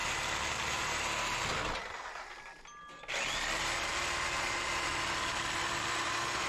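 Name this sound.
motor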